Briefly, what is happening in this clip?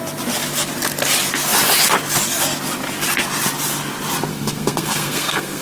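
Book pages being turned and handled by hand.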